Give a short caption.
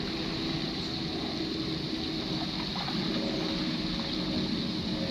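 Steady outdoor background noise with a faint low droning hum and a constant high hiss.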